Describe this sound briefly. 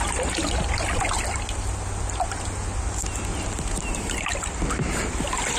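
Shallow stream water splashing and sloshing around an inflatable float.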